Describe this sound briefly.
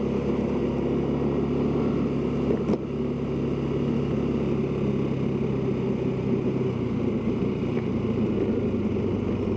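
Motorcycle engine running under the rider, with road and wind noise.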